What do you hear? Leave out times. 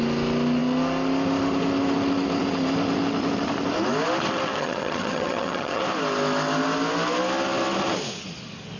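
Muscle car V8 held at high revs during a burnout, the engine note wavering over the hiss and squeal of spinning tyres.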